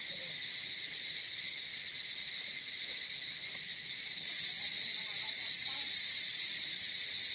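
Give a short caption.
Steady, high-pitched buzzing of an insect chorus, holding one even pitch without a break.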